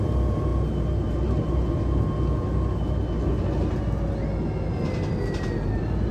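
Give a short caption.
Inside a Volvo B7TL double-decker bus on the move.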